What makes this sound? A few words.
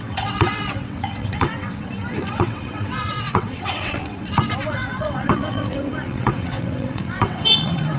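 basketball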